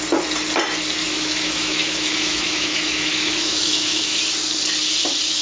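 A pat of butter sizzling as it melts in hot oil in a nonstick pan, pushed around with a wooden spoon; the sizzle grows louder as it goes on. The spoon knocks against the pan twice near the start and twice near the end.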